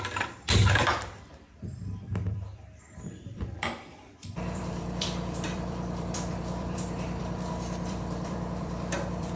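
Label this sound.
hum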